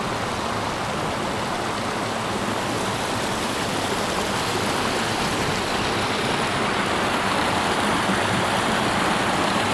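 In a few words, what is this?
creek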